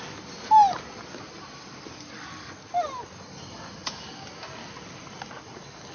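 Macaque giving two short, high squeaky calls that fall in pitch, about two seconds apart, the first the louder.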